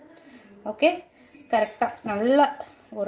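A woman speaking, after about a second of quiet.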